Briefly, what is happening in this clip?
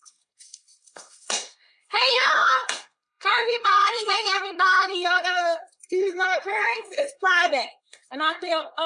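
A woman talking.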